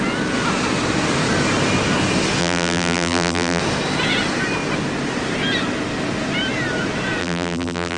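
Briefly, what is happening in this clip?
Sea surf washing steadily, with seagulls giving short mewing calls again and again over it.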